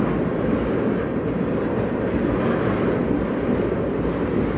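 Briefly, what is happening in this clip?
A freight train of tank cars rolling past at close range: a steady rumble of steel wheels on the rails.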